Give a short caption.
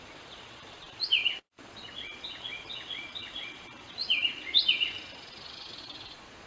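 A songbird singing.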